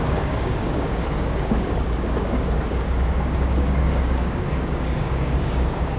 開元港, Koto island - Tidal waves
On the pier, Tidal waves, Consumers slope block, Construction cranes
Zoom H2n MS+XY